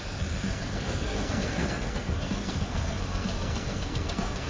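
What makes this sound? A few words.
steam engine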